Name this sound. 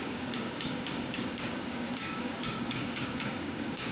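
hammer on anvil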